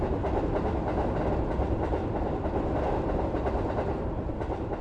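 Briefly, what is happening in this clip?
Passing train running steadily, its wheels clattering over rail joints.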